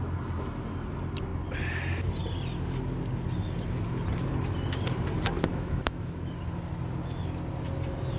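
Boat's outboard motor idling with a steady low hum, while seabirds call in short, high, repeated chirps. A few sharp clicks come around the middle.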